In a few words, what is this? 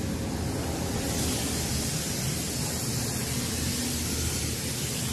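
air spray gun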